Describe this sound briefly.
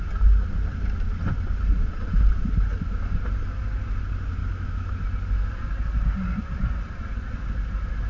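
All-terrain vehicle engine running steadily at low speed, with a heavy low rumble and a few short thumps.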